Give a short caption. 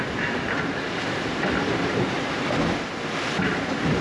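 Wind buffeting the microphone and water rushing past a Leopard 45 sailing catamaran beating upwind into waves, with spray and a few sharp knocks as the hulls meet the waves.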